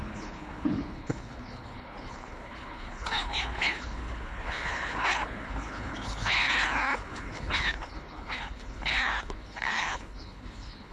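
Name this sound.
cat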